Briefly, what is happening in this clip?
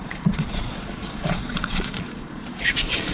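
Handling noise as a bicycle is stopped, parked on its kickstand and the camera repositioned: scattered clicks and knocks.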